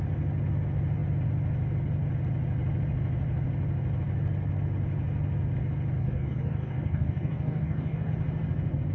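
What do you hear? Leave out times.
Vehicle engine drone and tyre and road noise heard inside the cab while driving slowly on a snow-covered highway.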